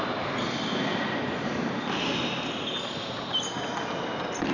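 Table tennis rally: the celluloid ball clicking off paddle and table, with one sharp click near the end the loudest. A few short high squeaks come shortly before it, over the steady reverberant noise of a large gym hall.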